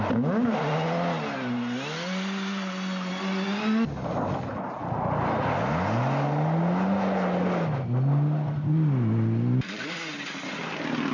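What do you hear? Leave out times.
Rally cars passing close one after another on a snowy stage, their engines revving up and dropping back again and again through gear changes and corners, over a hiss of tyres on snow. The sound cuts abruptly from one car to the next several times.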